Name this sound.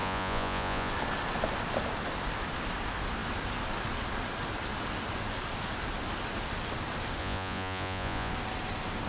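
fountain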